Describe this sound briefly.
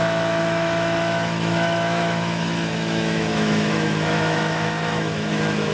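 Onboard sound of a Porsche 718 Cayman GT4 race car's flat-six engine at high revs.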